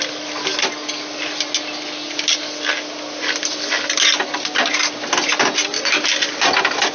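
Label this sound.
electric ratchet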